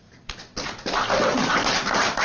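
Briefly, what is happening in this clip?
Applause from a group of people clapping.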